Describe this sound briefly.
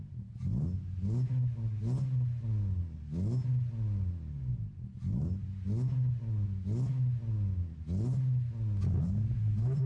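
Honda Civic engine with an aftermarket full exhaust and air intake, revved over and over in short blips from idle.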